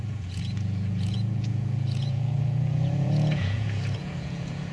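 Subaru Impreza wagon's flat-four engine pulling hard across a grass rallycross course, its note rising steadily for about three and a half seconds and then dropping off suddenly as the driver shifts or lifts. A few short, high ticks sound over it in the first half.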